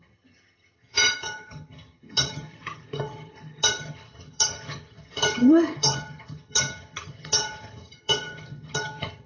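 Metal spoon and fork tossing salad in a glass bowl, clinking against the glass about twice a second, each strike leaving the bowl ringing briefly. The clinking starts about a second in.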